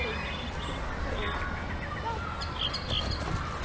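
Outdoor ambience: a low steady rumble with a few short bird chirps, and a faint voice rising and falling right at the start.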